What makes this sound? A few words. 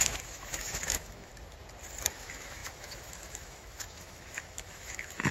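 leaf litter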